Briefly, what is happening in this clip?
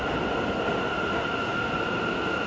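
R160A-2 subway train entering the station and running alongside the platform.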